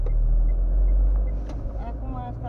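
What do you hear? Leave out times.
Low rumble of a car's engine and road noise heard from inside the cabin while driving slowly. It swells and eases several times, with faint voices talking underneath.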